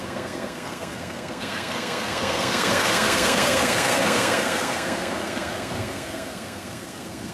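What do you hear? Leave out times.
Small waves breaking and washing up a sandy beach.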